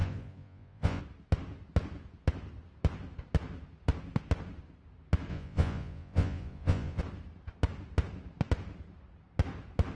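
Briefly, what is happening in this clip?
Daytime fireworks.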